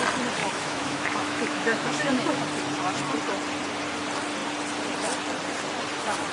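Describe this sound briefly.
Steady outdoor background noise, an even rushing hiss, with faint distant voices now and then.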